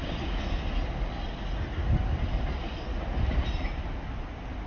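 A train rumbling steadily, a low rumble that swells about two seconds in.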